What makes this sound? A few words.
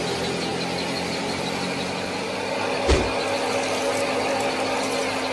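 small motor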